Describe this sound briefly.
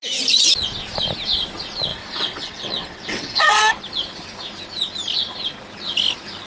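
Chickens, with small high chirps running throughout.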